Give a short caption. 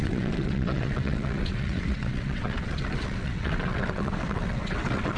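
A hardtail mountain bike riding a rough forest trail: tyres rumbling over dirt and roots, the bike rattling with many small knocks, under steady wind buffeting on the microphone.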